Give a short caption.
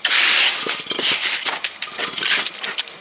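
Shovel and hand trowel scraping through wet, gritty hand-mixed concrete: the shovel working the mix in a steel wheelbarrow while the trowel packs and smooths it into a curb form. The strokes are loud and irregular, with short pauses between them.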